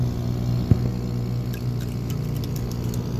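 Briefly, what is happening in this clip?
K40 laser cutter rigged as a sugar SLS printer, running with a steady low hum while its gantry moves the sugar-spreading hopper.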